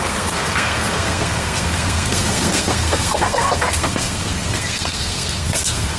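Domestic hens clucking in short, soft notes, with scattered sharp ticks and a steady low hum underneath.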